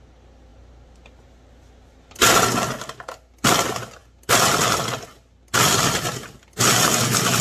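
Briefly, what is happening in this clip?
Countertop blender crushing ice cubes. A few light clicks come first as the lid is fitted.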